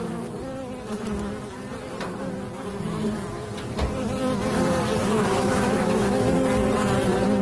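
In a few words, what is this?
bee swarm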